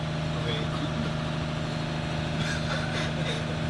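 Trawler's diesel engine running at a steady cruising drone, heard from inside the pilothouse.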